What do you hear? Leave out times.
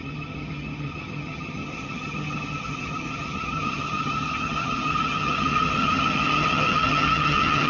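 Thameslink Class 700 electric multiple unit running past.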